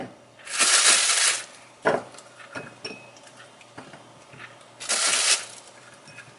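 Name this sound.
knife cutting apple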